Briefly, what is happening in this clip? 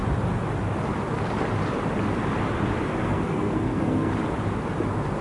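Steady low drone of a Flamant-class patrol vessel's engines as it passes, mixed with wind noise on the microphone.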